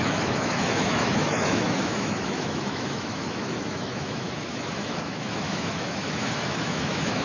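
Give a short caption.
Rough storm waves breaking and surging onto the shore.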